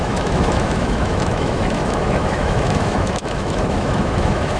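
Steady rushing road and wind noise inside a moving car, heaviest in the low end, with a brief break about three and a half seconds in.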